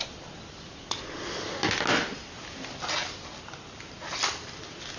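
Small clicks, taps and rustles of fishing tackle and tools being handled on a work table, with a sharper knock about two seconds in.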